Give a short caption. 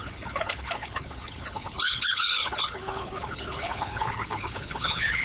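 Bantam chickens calling.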